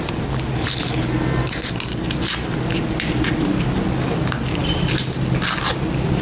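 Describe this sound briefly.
Crinkling of Maggi seasoning-cube wrappers being peeled open by hand.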